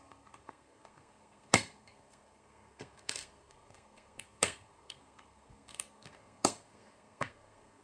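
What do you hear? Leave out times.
K'nex plastic rods snapping into their connectors, with pieces clicking against each other, in irregular sharp clicks.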